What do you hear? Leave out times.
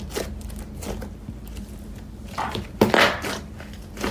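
Orange clear-and-clay fizz slime being squished, folded and stretched by hand, giving scattered soft crackles and pops, with a few louder ones.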